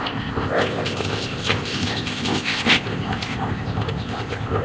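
German Shepherd dogs panting, a breathy rasping noise, with a sharp click about three seconds in.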